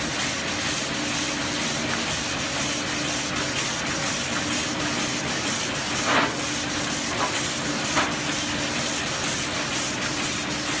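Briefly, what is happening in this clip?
Wooden round-rod sanding and double-end cutting machine running: a steady abrasive hiss over a constant electric-motor hum, with a few sharp knocks as rods pass through.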